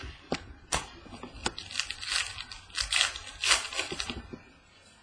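Trading cards and their pack wrapper being handled, crinkling and rustling, with a few sharp clicks in the first two seconds from a hard plastic card case being handled and set down.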